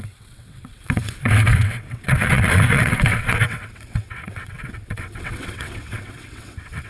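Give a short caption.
Snowboard sliding and turning through deep powder snow: a continuous swish and hiss of the board in the snow.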